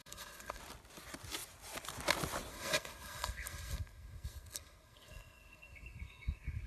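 Large cardboard box handled on the ground: rustling and scraping with a few sharp knocks, the loudest about two seconds in. In the last two seconds a faint, thin, high whistling call, a bird, sounds over low rumbling.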